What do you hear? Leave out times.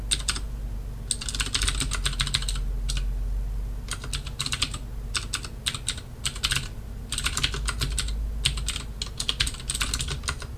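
Computer keyboard typing in quick bursts of keystrokes broken by short pauses.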